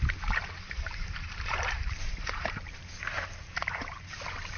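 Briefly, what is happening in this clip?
Hands digging and scraping in wet mud among dry rice stubble: an irregular run of short crackles, scrapes and squelches, over a low steady rumble.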